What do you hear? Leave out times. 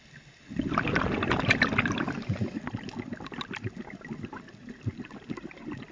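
A scuba diver breathing through a regulator underwater, heard through the GoPro's housing.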